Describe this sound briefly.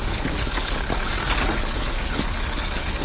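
Wind buffeting a small action-camera microphone: a loud, steady rumble with a fine crackle, and no engine note standing out.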